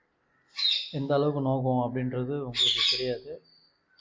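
A man's voice speaking after a brief pause about a second long; no other sound stands out.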